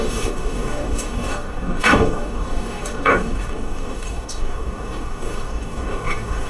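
A perforated metal skimmer sweeps through a pan of hot frying oil, lifting out fried batter crumbs, with the oil sizzling and dripping. Three sharp clinks of the skimmer against the pan come at the start, about one and a half seconds in, and about two and a half seconds in.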